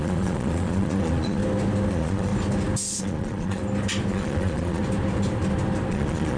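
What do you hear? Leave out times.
Inside an electric train's cab while running: a steady rumbling drone with a constant low hum and a higher steady tone.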